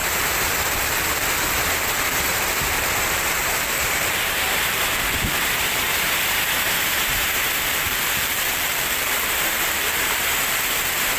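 Typhoon wind and heavy rain: a loud, steady rushing, with a few short low thumps about five seconds in and again near the end.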